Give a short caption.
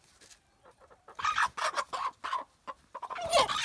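A flock of hens and roosters clucking.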